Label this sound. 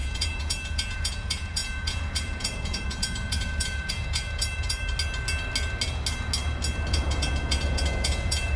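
crossing bell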